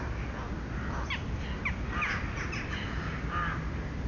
Vienna, Donaupark - Crows at Dusk (schuettelgrat)
Crows at dusk.
Vienna, Austria, 27 February 2011